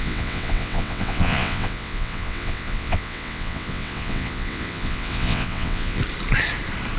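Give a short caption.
Fast river water running over stones with wind rumbling on the microphone, and a few short bursts of a fishing reel's clicking ratchet as line is pulled off by hand.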